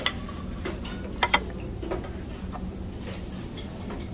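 Light clicks and clinks of metal serving tongs and dishes, a few scattered strikes with a quick double click about one and a half seconds in, over a steady low room hum.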